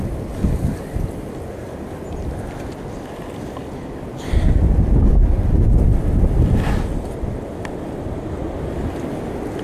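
Wind buffeting the microphone, a low rumble that swells in gusts just after the start and again from about four and a half seconds in to about seven and a half.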